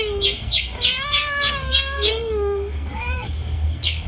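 Kitten meowing four times; the second meow, about a second in, is the longest and highest, and the last is short. A bird keeps up quick high falling chirps, about three a second, pausing near the end.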